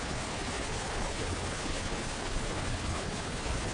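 Steady hiss of background noise from the recording microphone, with a low rumble underneath and no distinct sounds over it.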